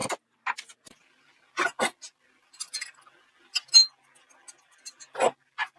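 Metal tools and parts being handled: scattered light clicks and knocks, one sharper ringing metal click about four seconds in, then rapid continuous scraping starting near the end.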